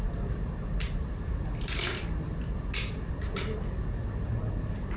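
A few scattered sharp clicks and taps, one stronger one about two seconds in and a quick pair near the end, over a steady low room rumble.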